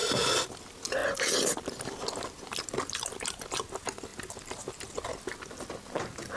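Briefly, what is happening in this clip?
Close-miked mouth sounds of eating spicy sheep's head meat by hand: chewing, wet smacking and sucking, broken by sharp crunchy bites.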